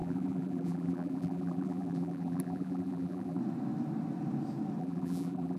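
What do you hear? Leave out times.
Jet airliner cabin noise in cruise flight: the steady, even rumble of the engines and rushing air, with a faint steady hum above it.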